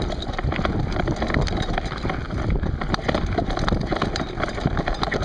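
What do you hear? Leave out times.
Continuous rumble and rattle of a camera riding on a mountain bike over a rough, stony trail, with tyres crunching on gravel and wind buffeting the microphone.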